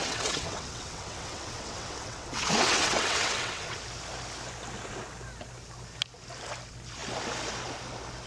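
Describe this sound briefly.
Small waves lapping and washing up onto a sandy beach.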